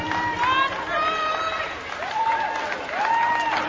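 High-pitched excited shouts and cheers of celebrating voices after a goal, with two long held calls in the second half, over open-air stadium background noise.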